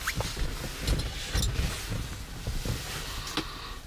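Scattered light clicks and taps of hands handling the plastic instrument cluster and its circuit board, over a low steady rumble.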